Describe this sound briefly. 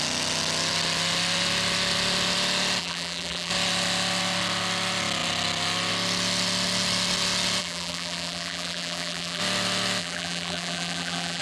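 Lifted mud truck's engine held at high, steady revs in a smoky burnout, its tires spinning against the ground while the truck is braced against a bulldozer blade.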